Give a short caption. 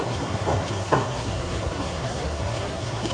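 Young kittens giving a few faint, short squeaks over a steady low background hum.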